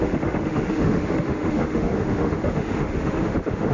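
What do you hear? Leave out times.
Steady running noise of a passenger train at speed, heard from inside the carriage: a continuous rumble of wheels on the rails with wind rushing over the microphone from the window.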